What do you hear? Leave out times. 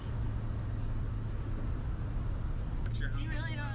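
Road and engine noise inside a moving vehicle's cab: a steady low drone.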